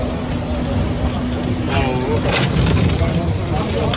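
Truck-mounted crane's engine running with a low rumble while it lifts an overturned minibus, a steady hum over roughly the first half, and a few sharp knocks a little past halfway; voices talking in the background.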